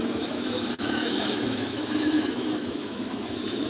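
Steady street noise with a vehicle-like running sound, broken by a very short dropout about a second in.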